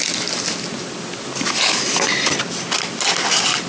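Paper leaflet and plastic snack-bag packaging crinkling as they are handled, in three short bursts: at the start, about one and a half seconds in, and near the end.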